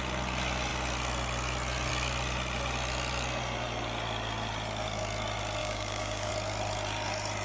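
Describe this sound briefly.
1994 New Holland Ghazi 480 tractor's diesel engine working under load, hauling a sand-laden trolley up out of a pit.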